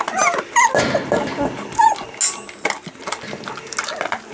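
Dog crunching dry kibble, with irregular sharp crunches throughout, and a few short high whimpers from a young puppy, most in the first second.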